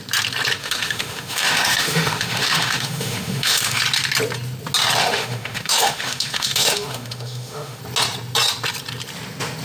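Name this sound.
cooking utensil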